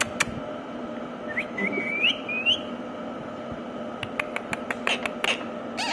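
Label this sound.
parakeet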